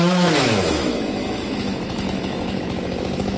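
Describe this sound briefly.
Chainsaw running at high revs as it plunge-cuts into pine tongue-and-groove wall boards.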